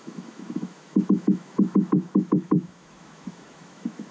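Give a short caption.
A small finch pecking seed at a plastic tube feeder.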